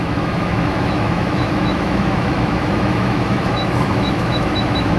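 Steady machine hum and hiss with no breaks, with faint short high-pitched beeps now and then, coming closer together in the second half.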